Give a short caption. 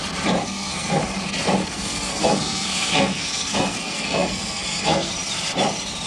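Baldwin steam locomotive.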